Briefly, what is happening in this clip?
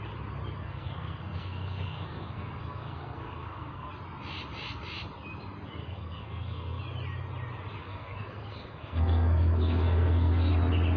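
A few birds chirping over quiet outdoor ambience.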